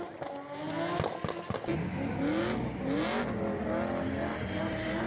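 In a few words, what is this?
race car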